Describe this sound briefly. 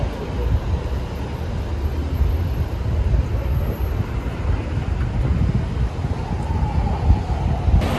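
Street ambience: a steady rumble of traffic with wind buffeting the microphone.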